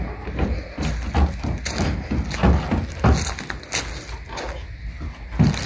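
Light, irregular footsteps and scuffs on a concrete patio and a low wooden bench, with a louder scuff near the end as a child pushes off the bench to jump.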